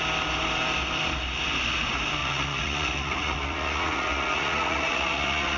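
Spec Racer Ford GEN3's four-cylinder engine running steadily under load at speed, heard from the cockpit with wind rush, its pitch climbing slightly near the end.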